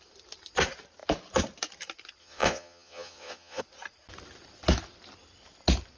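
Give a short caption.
Machete chopping into a rotting palm trunk.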